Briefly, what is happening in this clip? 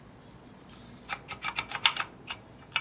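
Irregular metallic clicks and clinks of the shift forks and small steel parts in a Borg Warner T5 transmission's shifter cover being handled and worked into place by hand.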